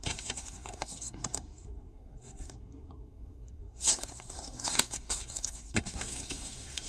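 Clear plastic card sleeves and a paper envelope crinkling and rustling as baseball cards are handled, with sharp crackles and a quiet pause of about two seconds in the middle.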